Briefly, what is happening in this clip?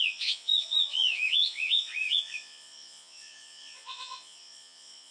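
Wild birds singing: one bird repeats quick, high chirping phrases in two long bouts.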